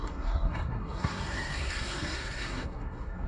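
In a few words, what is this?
fishing reel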